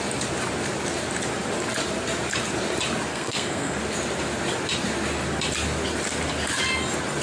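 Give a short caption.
Close-up chewing of soft mango pieces: wet mouth clicks and small smacks, scattered irregularly throughout.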